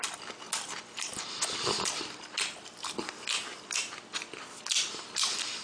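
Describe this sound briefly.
Close-miked biting and chewing of a Kyochon Red fried chicken drumstick.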